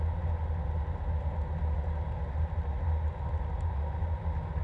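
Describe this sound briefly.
Cabin noise inside an Airbus A319 airliner on approach: a steady low rumble of the jet engines and airflow past the fuselage, with a faint steady hum above it.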